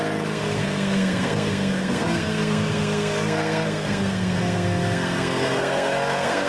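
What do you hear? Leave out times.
Porsche 718 Cayman GT4 race car's flat-six engine at high revs, heard from inside the cockpit. Its pitch climbs steadily through each gear and drops abruptly at several gear changes.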